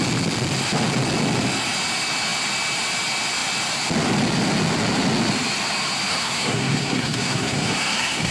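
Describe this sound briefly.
Jet engines running loud and steady, with a high whine that slowly rises in pitch.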